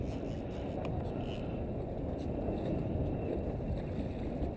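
Steady low rumble of wind on the microphone over the water around an open fishing boat at sea, with no distinct events.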